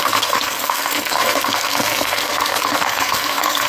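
Whole tilapia deep-frying in hot oil in a pan: the oil sizzles steadily with a dense crackle of small pops.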